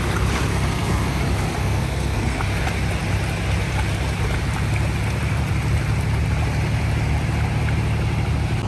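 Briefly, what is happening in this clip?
Wind rumbling on the microphone over a steady rushing noise.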